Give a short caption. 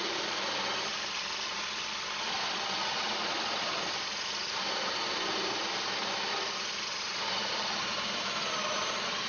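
Clicks and knocks as the tooling is handled.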